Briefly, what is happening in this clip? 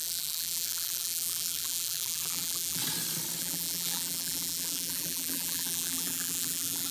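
InSinkErator garbage disposal running and grinding orange peels with the tap running.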